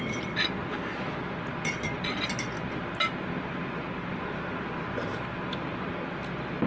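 Eating utensils clinking against dishes during a meal: a few sharp clinks, some ringing briefly, the sharpest about three seconds in and a cluster near the end, over a steady hiss.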